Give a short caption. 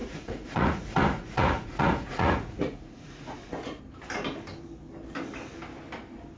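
Kitchen dishes and cookware being handled on the counter.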